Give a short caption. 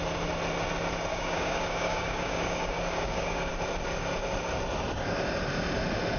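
2016 Yamaha YZF-R1M's crossplane inline-four engine running while riding, under steady wind and road noise, its pitch rising and falling gently with the throttle.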